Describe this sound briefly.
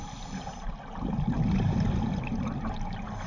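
Scuba diver breathing through a regulator underwater, heard through the camera's housing: a hissing inhale.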